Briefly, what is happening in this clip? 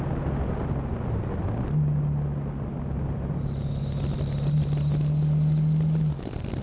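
Motorcycle engine running under way on a winding road, heard from a camera on the bike. The engine note climbs steadily with speed.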